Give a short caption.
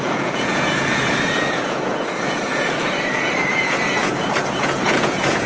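Kubota DC70 combine harvester's diesel engine and threshing gear running steadily while its header is choked with rice straw, with a high wavering whine over the running.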